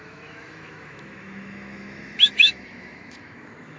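Two short, sharp bird chirps in quick succession about two and a half seconds in, over a faint steady engine hum in the distance.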